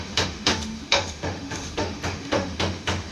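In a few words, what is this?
wrench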